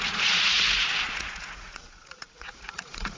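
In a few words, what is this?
snow carving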